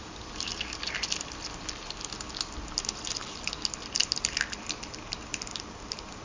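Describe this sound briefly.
Water poured into a shallow tray lined with paper towel, for a water bath around a loaf pan: a faint, crackly trickle and patter as the water spreads and soaks the paper.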